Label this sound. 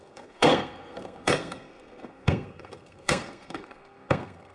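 tool striking stone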